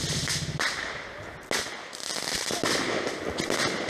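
Consumer fireworks going off close by: about eight sharp bangs at uneven intervals, some in quick pairs. The single loudest one comes a little before the middle.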